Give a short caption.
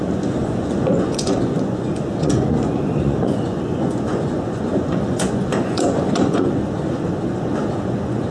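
Click-type torque wrench with a 22 mm socket being worked on a small engine's flywheel nut: scattered clicks and clunks of the ratchet and metal-on-metal handling.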